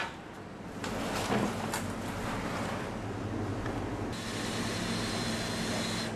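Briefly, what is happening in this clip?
Electric motors of food-processing machines running: a steady hum that shifts pitch several times, with scattered clicks and brief clattering bursts.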